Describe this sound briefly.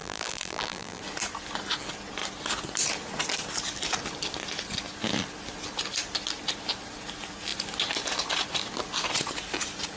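Wrappers of chocolate surprise eggs being crinkled and torn open by hand: irregular sharp crackles and snaps, coming in clusters with short pauses.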